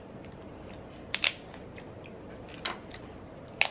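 Snow crab leg shells cracking as they are snapped open by hand: a few sharp cracks, two in quick succession about one and a half seconds in, then single ones near the end.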